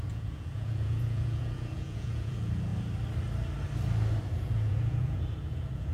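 Low, continuous rumbling purr of a mother cat lying contentedly while her kittens nurse, swelling and easing every second or so.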